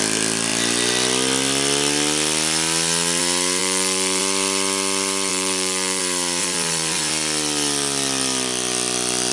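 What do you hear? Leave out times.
Open scroll compressor with its shell top removed, run on a variable-speed drive.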